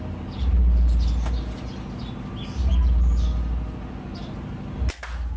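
Eurasian tree sparrows chirping over a low rumble that swells and fades every second or two; about four and a half seconds in, one sharp crack.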